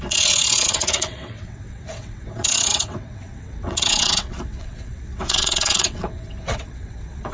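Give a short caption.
Socket ratchet working the transmission bolts, clicking in short repeated strokes.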